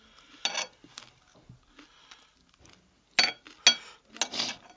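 A metal spoon clinking against bowls and plates, three sharp ringing clinks, with crunching of crisp pani puri shells near the end.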